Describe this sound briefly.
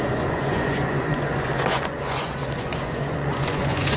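Coarse rock salt being spread and rubbed by hand over a whole slab of beef ribs, over a steady low hum.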